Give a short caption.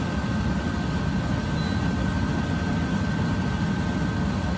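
Steady low rumbling roar with a constant thin whine above it, holding level throughout, typical of a kitchen extractor fan running over the stove.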